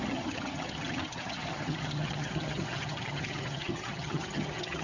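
Water from a tiered stone fountain, running from lion-head spouts and splashing steadily into the basin.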